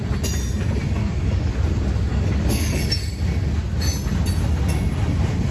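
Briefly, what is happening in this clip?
Freight train of tank cars and gondolas rolling past: a steady heavy rumble of the cars, with the wheels clicking and clattering on the rails at irregular intervals.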